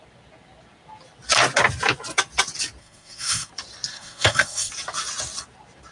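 Irregular clicks, taps and rustling of small objects being handled close to the microphone. They start about one and a half seconds in, with a sharper click near the start and another past the middle, and stop a second before the end.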